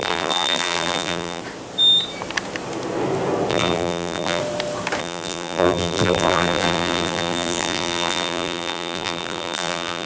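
Otis traction elevator heard from inside the car: the doors slide shut in the first second, followed by two short high beeps. The car then runs with a low steady hum and a few small clicks, and a sharp clack near the end as the doors start to open.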